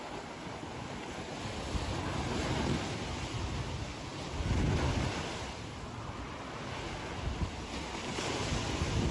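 Sea waves breaking and washing up a concrete seawall slope, swelling and falling back in surges, loudest about four and a half seconds in. Wind buffets the microphone.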